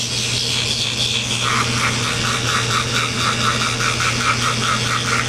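Electric toothbrush buzzing steadily in use on the teeth. About one and a half seconds in, a quick rhythmic rasp of about four or five pulses a second joins the buzz and stops just before the end.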